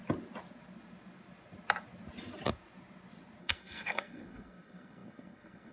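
Scattered sharp clicks from a laptop's keys and touchpad being worked, about half a dozen over several seconds with a short run of them near the end, over a faint steady hum.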